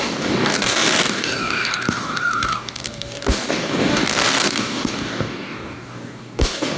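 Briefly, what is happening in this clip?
Aerial fireworks going off.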